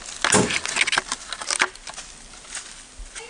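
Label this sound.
vehicle engine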